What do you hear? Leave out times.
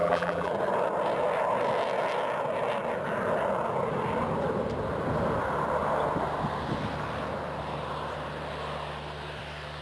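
An RAF Eurofighter Typhoon's twin EJ200 turbofan jet engines, heard loud from the ground as the jet flies its display.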